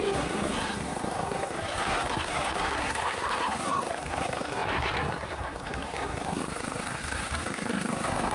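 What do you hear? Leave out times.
Airbus H145 air-ambulance helicopter landing, its rotor beat and twin turbine engines loud.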